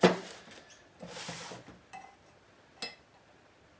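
Stainless steel boat propellers and a metal sliding bevel gauge being handled on a plastic-covered bench. There is a sharp metallic knock about a quarter second in, then a brief rustling scrape, then a couple of lighter clicks.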